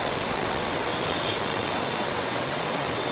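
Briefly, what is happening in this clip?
Rushing floodwater of a swollen river, a steady rush of water.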